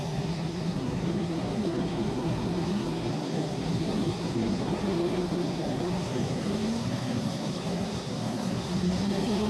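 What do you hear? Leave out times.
Neato robot vacuum running.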